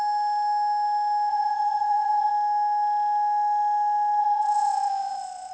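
Aluminum tuning fork ringing a steady, pure high tone with faint overtones. About four and a half seconds in, its vibrating tines touch a cup of water and throw off a brief spray hiss, and the tone dips slightly in pitch and gets quieter as the water damps the tines.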